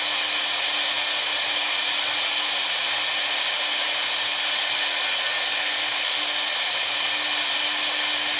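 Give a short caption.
Two spindles of a double-head CNC router running at high speed while their V-bits engrave a board: a loud, steady machine whine with cutting noise.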